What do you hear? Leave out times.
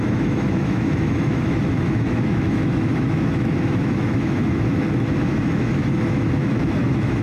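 Cabin noise of a Boeing 737-800 on approach, heard from a window seat beside its CFM56-7B turbofan engine: a loud, even, low rumble of engine and airflow with a faint steady tone above it.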